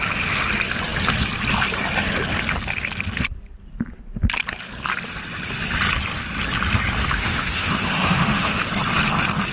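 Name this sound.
water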